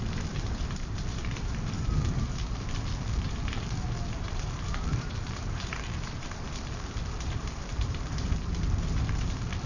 Eastside, Milwaukee, WI, USA - thunderstorm, WLD 2015